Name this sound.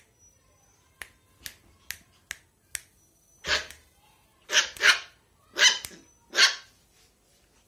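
dog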